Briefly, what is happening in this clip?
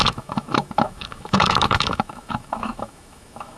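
Clicks, knocks and rustling, like handling noise on the camera.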